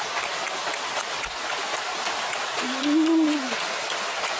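Close-up eating sounds: quick wet mouth clicks and smacks, about three or four a second, as a person eats green mango with crushed chili. A short hummed voice rises and falls near the middle.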